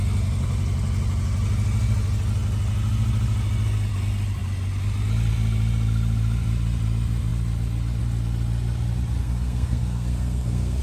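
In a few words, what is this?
motorcycle engine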